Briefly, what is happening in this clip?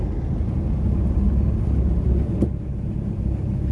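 Engine and road noise heard from inside a moving car's cabin, the engine note rising and falling several times as the car slows and pulls away in traffic.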